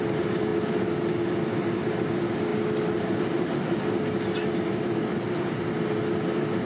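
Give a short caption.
Airbus A220's Pratt & Whitney geared turbofan engines at idle thrust while the jet taxis, heard inside the cabin as a steady rumble with two steady tones.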